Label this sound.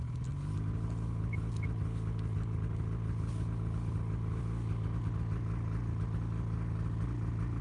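snowmobile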